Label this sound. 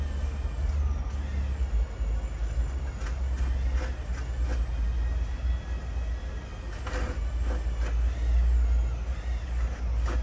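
hand saw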